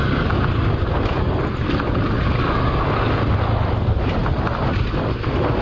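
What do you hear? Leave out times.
Motorcycle engine running steadily while being ridden, with wind noise on the microphone.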